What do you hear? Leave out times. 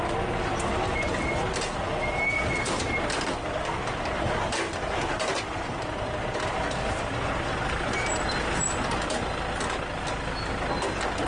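A heavy vehicle driving over a rough dirt track: steady engine and road rumble, with repeated knocks and rattles from the body jolting over the ruts.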